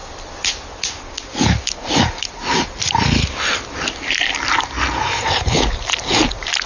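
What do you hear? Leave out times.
An ape-like hominin eating, with sharp crunching bites and short, low, falling grunts.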